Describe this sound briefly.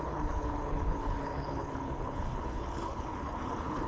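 Riding noise from a Rad Rover fat-tyre e-bike under way: steady wind rush on the microphone and the rumble of the 26 x 4 inch tyres on asphalt, with a faint steady whine from the 750 W rear hub motor.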